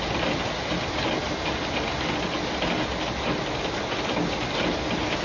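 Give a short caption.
Heavy rain pouring down steadily, with a dense crackle of individual drops hitting close by.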